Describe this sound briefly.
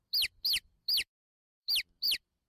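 Chicks peeping: loud, short calls that each fall in pitch, in quick runs of two to five.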